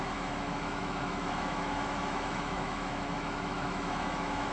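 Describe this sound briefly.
Steady mechanical drone, like a running engine or fan: an even rushing noise with a constant hum of several fixed tones that does not change.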